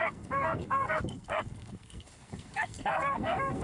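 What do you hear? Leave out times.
A pack of beagles baying on a rabbit's track, many overlapping barks in quick succession.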